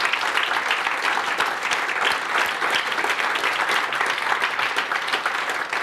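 An audience applauding: many hands clapping together in a steady run.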